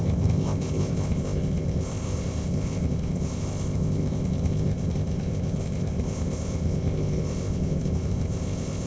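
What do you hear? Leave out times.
An engine running loud and steady at a constant speed, its pitch unchanged.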